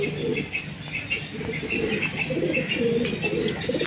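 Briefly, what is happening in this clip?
Caged budgerigars chirping in short sharp calls, over a steady run of lower repeated bird calls.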